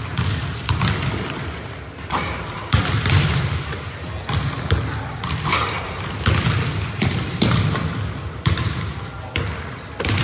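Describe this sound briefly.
Basketball being dribbled and bounced on a hardwood gym floor, a run of irregular thuds, with a few short high squeaks from sneakers on the court late on.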